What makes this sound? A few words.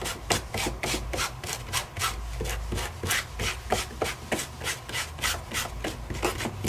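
ink pad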